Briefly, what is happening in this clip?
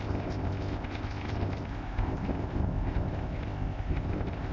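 Wind buffeting the microphone of a camera on a bicycle ridden at road-race speed: a loud, steady rush, heaviest in the low end, mixed with tyre noise on the road.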